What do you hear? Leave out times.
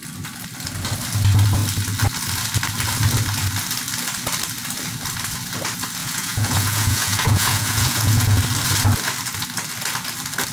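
Shredded pork carnitas frying in their own lard in a nonstick pan.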